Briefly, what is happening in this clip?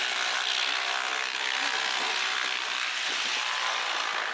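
McDonnell Douglas MD-82 jet engines (rear-mounted Pratt & Whitney JT8D turbofans) running during the landing roll.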